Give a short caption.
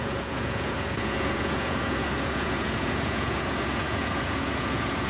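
Small Iseki Frontier combine harvester running as it cuts rice, a steady engine drone with a mechanical whir.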